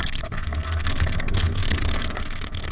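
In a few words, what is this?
wind noise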